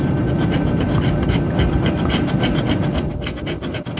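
A metal coin scratching the latex coating off a scratch-off lottery ticket: faint, fast, steady rasping strokes.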